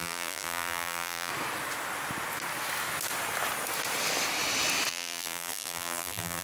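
Open wood campfire crackling, with scattered sharp pops over a steady hiss. Dry twigs rustle as they are pushed into a small folding metal wood stove.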